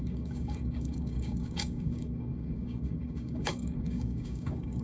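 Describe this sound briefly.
Spark plug wire boots being pulled off one distributor cap and pushed onto a new one: scattered small clicks and rubbing.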